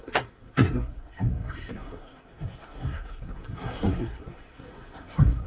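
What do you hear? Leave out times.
Knocks and bumps aboard a small boat with water sloshing against the hull.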